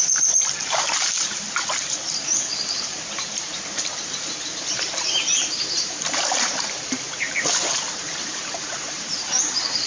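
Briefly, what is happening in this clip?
Stream water splashing and sloshing in irregular bursts as hands grope through a shallow rocky pool, over a steady trickle of the stream.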